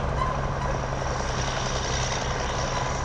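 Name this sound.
truck engine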